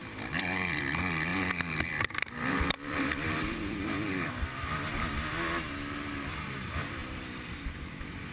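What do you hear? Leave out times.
Motocross bike engine heard from onboard.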